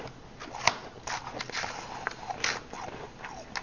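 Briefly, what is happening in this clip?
Close-up crunching and chewing of a mouthful of refrozen powdery ice: a quick run of crisp crunches.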